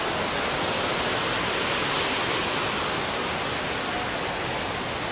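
Steady, even rushing roar of a waterfall in a gorge below.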